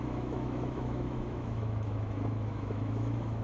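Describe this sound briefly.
Kymco 300 quad's engine running under throttle on a trail ride, its pitch rising and falling with the throttle.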